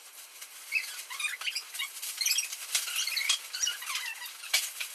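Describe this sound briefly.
Rustling and crinkling of plastic bags and backpack fabric as gear is handled and packed, with scattered short clicks and knocks of items being set down.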